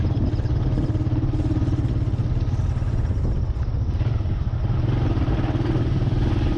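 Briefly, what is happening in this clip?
Motorcycle engine running steadily while under way: a constant low drone with an even rushing noise over it.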